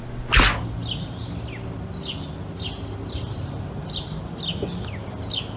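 A single sharp knock a little under half a second in, then a small bird chirping over and over outdoors: short, high, downward-sliding chirps, about two a second.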